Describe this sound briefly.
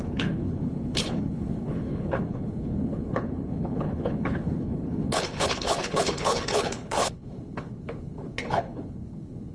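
Clicks and knocks of a screwdriver and plastic trim fasteners being worked on a Mercedes W210 rear door inner panel.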